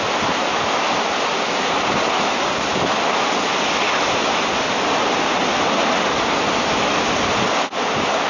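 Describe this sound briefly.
Rough sea surging and breaking, with wind buffeting the microphone.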